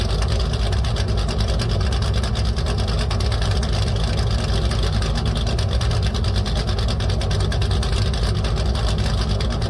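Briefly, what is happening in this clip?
Jeep V8 exhaust heard right at the twin tailpipes, the engine idling steadily with no revving.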